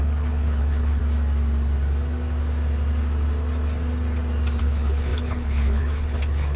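Komatsu 875 forwarder's diesel engine running steadily under load, heard from inside the cab as a deep, even drone while the hydraulic crane works the grapple. A few light clicks come through about four and a half to five and a half seconds in.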